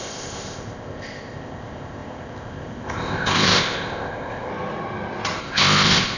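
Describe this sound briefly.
Tyre-shop air tools.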